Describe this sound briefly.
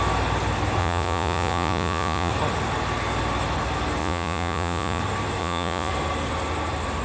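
A JR 381-series electric express train running past along the platform.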